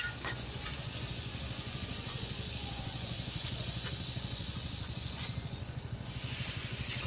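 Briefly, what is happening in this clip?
Butter and oil sizzling on a hot flat steel roti griddle.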